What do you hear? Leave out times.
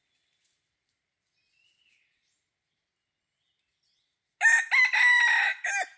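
Red junglefowl roosters crowing.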